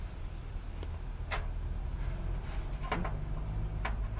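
A low, steady engine hum in the background, with several short, sharp clicks over it; the loudest come about one and a half seconds in, about three seconds in, and near the end.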